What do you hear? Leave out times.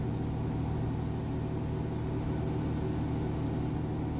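Mercedes-Benz OM 457 LA 12-litre inline-six turbo diesel of a Conecto G articulated city bus running steadily at cruising speed, heard from inside the passenger cabin with road noise.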